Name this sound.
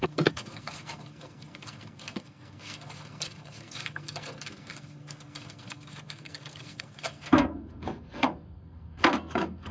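sheet metal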